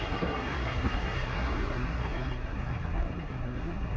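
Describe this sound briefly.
Congested street traffic: engines of slow-moving cars, a van and motor scooters running close by, a steady low rumble.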